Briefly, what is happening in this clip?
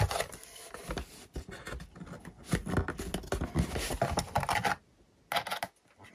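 Small screwdriver and plastic servo hatch cover being worked into a foam RC plane wing: scattered light clicks, taps and scraping.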